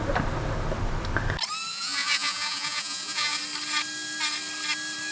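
Small lathe spindle driven by a 100 W sewing-machine motor, starting about a second in with a short rising whine and then running steadily with a thin, high whine. A few faint clicks come before it starts.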